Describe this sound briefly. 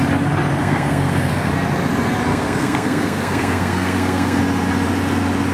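Caterpillar hydraulic excavator's diesel engine running steadily while it digs, its note shifting a little in pitch a few times.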